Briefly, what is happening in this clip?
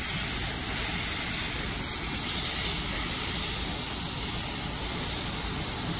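Jubilee class steam locomotive 45596 Bahamas pulling away with its train, giving off a loud, steady hiss of steam that slowly fades as it draws off.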